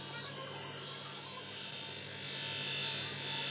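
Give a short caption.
Steel knife blank ground against a large motor-driven grinding wheel.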